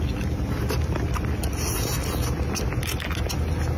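A person eating: chewing and slurping, with a few sharp clicks of chopsticks and food against the bowl about three seconds in. Under it runs a steady low rumble.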